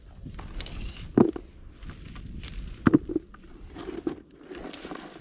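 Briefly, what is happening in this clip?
Olive leaves and twigs rustling and brushing as olives are picked off the branches by hand.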